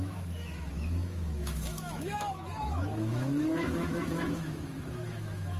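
A UAZ off-road vehicle's engine revving in bursts as it pushes through deep mud, its revs rising sharply near the start and again about two and a half seconds in. Shouting voices are heard over it in the middle.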